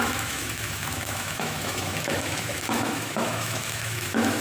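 Chopped vegetables sizzling and frying in a pan while a plastic spatula scrapes them off a plate and stirs them in, with irregular clicks and taps of the spatula against the plate and pan, the loudest near the end.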